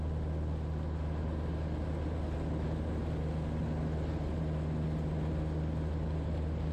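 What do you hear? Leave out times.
A Citabria's four-cylinder piston engine and propeller running steadily at takeoff power through the takeoff and initial climb, with wind rushing over the outside-mounted microphone.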